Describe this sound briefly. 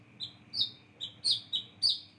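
Brown-throated sunbird (kolibri kelapa) calling.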